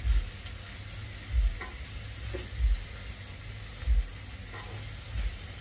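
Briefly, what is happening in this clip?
Chopped tomatoes, capsicum and green peas sizzling in a stainless steel pan over the gas while being stirred with a metal slotted spatula.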